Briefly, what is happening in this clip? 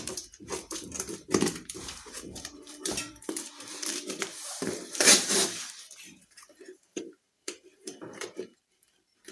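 Clear packing tape being peeled and ripped off a cardboard parcel and cut along with scissors, with the cardboard and plastic rustling: irregular tearing and crinkling in uneven bursts.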